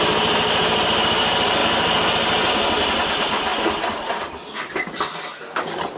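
Riding lawn mower's small engine running steadily with a rapid firing pulse, fading away about three and a half seconds in. Scattered knocks and clatters follow.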